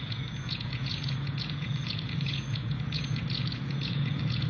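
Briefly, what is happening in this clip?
Swiftlets chirping and twittering, many short high chirps repeating without a break, over a trill of insects.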